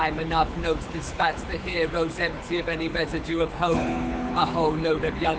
Kiosque à musique - Canebière
A Band of Buriers / Happening N°1 / Part 9
Marseilles, France